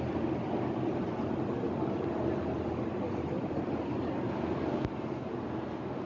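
Steady low rumble of a moving vehicle, with a single sharp click about four and a half seconds in, after which the rumble is slightly quieter.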